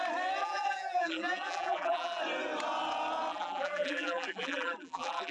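A group of men loudly singing a chanted chorus together, with hand clapping near the end.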